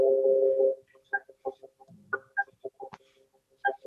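Steady electrical hum with several held tones coming through a participant's open microphone on a video call, which the host blames on his electricity supply. About a second in it breaks up into choppy, garbled blips.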